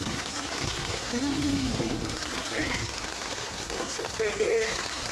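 Steady rain falling on umbrellas and the ground, a continuous even hiss, with a few short bits of people's voices mixed in.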